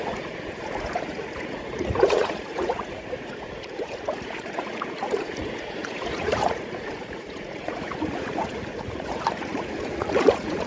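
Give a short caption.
Shallow sea water lapping and sloshing around a wader's legs, with wind rumbling on the microphone. There are a few brief louder moments.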